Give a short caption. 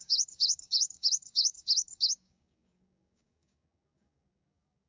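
Cinereous tit (gelatik batu) singing in two runs of rapidly repeated high notes.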